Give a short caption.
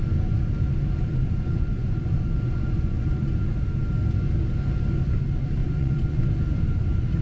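Cabin noise of a Boeing 777-200 airliner descending on approach, heard from a window seat over the wing. Engine and airflow make a deep, even rush, with a faint steady high tone above it.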